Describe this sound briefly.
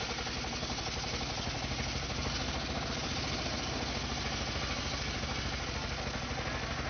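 Engine-driven mobile circular sawmill ripping a weru log lengthwise. The engine runs steadily under load while the blade cuts. The cutting noise dips briefly several times as the log is pushed through and repositioned.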